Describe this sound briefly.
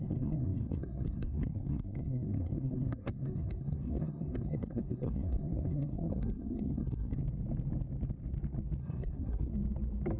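Mountain bike rolling fast over a leaf-covered dirt trail, heard from a camera mounted on the bike: a steady, rough low rumble of tyre and trail vibration.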